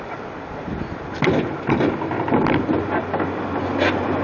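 A few sharp knocks and bumps against a canoe hull as it is carried overhead and brought onto the back of a pickup truck, the loudest about one and a half seconds in.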